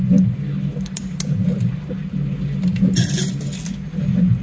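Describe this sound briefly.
Small plastic parts clicking and rattling as keycaps are fitted onto the links of a 3D-printed plastic chain necklace, with two brief rustling swishes as the chain is moved, over a steady low hum.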